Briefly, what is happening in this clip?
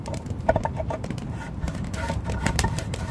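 Knife blade scraping and shaving green wood along a crossbow stock's flight rail, as many small clicks and scrapes.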